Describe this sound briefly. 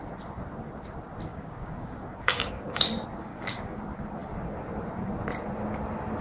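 Small metal drink can clicking and crackling now and then as a schnauzer puppy chews and paws at it, with a handful of sharp clicks over a steady hiss.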